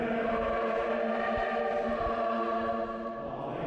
Lisboa, Igreja de Loreto Christmas
Christmas choir concert part 2
Portugal, European Union